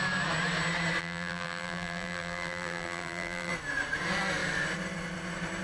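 Walkera QR X350 quadcopter's four brushless motors and propellers whirring as it lifts off and flies, a steady hum with a higher whine that wavers in pitch as the throttle changes.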